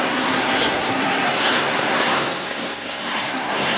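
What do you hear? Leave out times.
TTC T-1 subway trains running on open-cut track, wheels clicking over the rails with repeated short high hisses.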